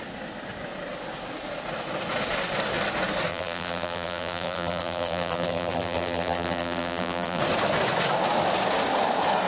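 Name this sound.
steam locomotive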